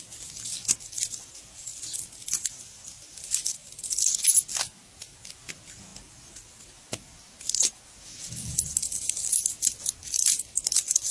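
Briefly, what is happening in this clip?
Ear pick scraping inside an ear canal, heard close up.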